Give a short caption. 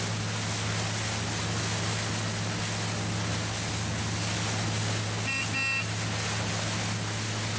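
A boat engine running with a steady low hum, under wind and water wash.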